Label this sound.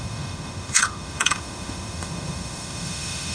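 soda fizz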